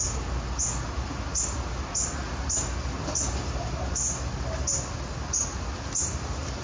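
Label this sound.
bird wings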